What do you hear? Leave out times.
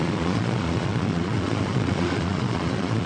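Wind rush and engine noise of a BMW R 1250 GS at about 120 to 140 km/h, picked up by a helmet-mounted camera.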